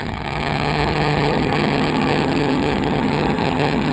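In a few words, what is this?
garbage truck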